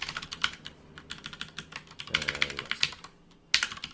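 Typing on a computer keyboard: a rapid run of keystrokes with a denser flurry near the end.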